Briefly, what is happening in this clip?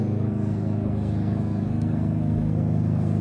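Flight simulator's aircraft engine sound playing through speakers: a steady drone, with a couple of faint clicks.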